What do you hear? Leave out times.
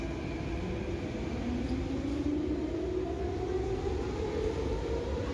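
Athens metro train pulling out of the station.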